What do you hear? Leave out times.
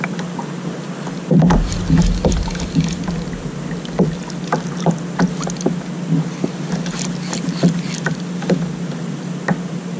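Small waves lapping and slapping against a kayak hull.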